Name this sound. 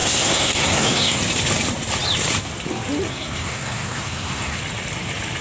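garden hose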